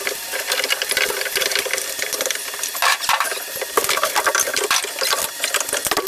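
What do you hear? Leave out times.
Rapid, sped-up clatter and crackle of old subfloor boards being pried up and broken out from between the floor joists.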